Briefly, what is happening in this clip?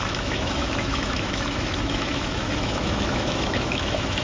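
Shallow seawater moving around the camera: a steady rushing, trickling water noise.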